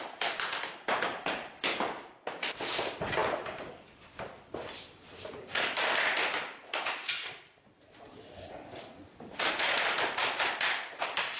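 A hammer knocking laminate flooring planks together at their click-lock joints and at the wall end of a row, in quick clusters of sharp taps. In a few places the taps give way to longer scraping noise.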